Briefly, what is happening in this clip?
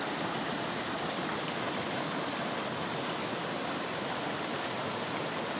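Shallow river water rushing steadily over and around rocks.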